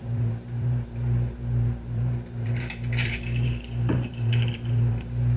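A low, even pulsing hum, about two pulses a second, under a steady higher hum. A faint tap comes about four seconds in, with light rustles just before it.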